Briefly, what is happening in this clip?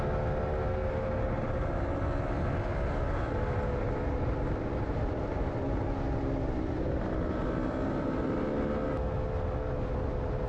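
Lambretta scooter's two-stroke engine running under way, its pitch climbing and dropping several times with the throttle, over a steady rush of wind and road noise.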